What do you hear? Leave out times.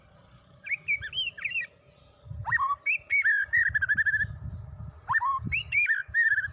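White-rumped shama singing bursts of rich, varied whistled phrases, with sliding notes.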